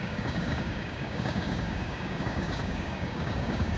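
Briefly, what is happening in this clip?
Freight train cars, including tank cars, rolling past at close range: loud, steady noise of steel wheels on rail.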